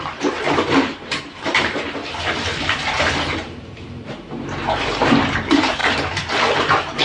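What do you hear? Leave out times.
Clothes being scrubbed and kneaded by hand in a plastic basin of soapy water.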